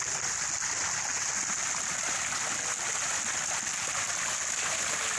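Steady, dense splashing of water as a crowd of milkfish thrashes in a seine net drawn through a shallow pond.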